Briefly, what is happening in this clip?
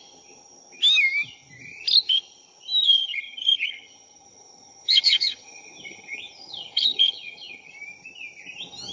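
Black-breasted oriental magpie-robin (kacer dada hitam) singing without a break: a fast, varied run of whistled phrases, chirps and trills.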